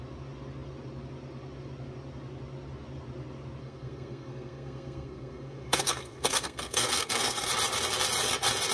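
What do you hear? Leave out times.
Wire-feed welder arc crackling on the car's sheet-steel floor pan: a few short stuttering starts.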